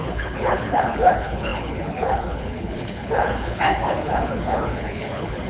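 A dog barking in a string of short, repeated barks, about half a second to a second apart, over the murmur of crowd chatter.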